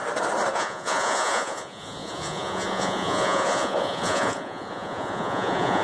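Sheet-metal roof curb knocking and scraping against the roof as it is lowered and shifted into position, with several sharp metallic clanks over a steady mechanical hum.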